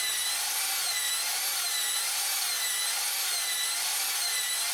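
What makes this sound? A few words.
cylinder hone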